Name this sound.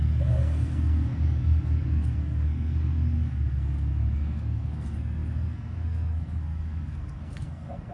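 vehicle engine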